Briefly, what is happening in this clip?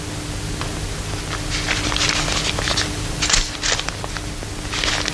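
Handling noises on an old film soundtrack over a steady low hum: a few sharp clicks and faint rustling.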